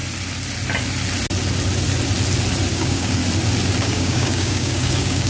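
Onion, tomato and green chilli masala sizzling steadily in a nonstick frying pan, with a steady low hum underneath.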